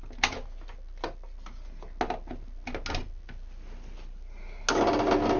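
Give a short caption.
A few clicks and knocks as the plug is pushed into the wall socket.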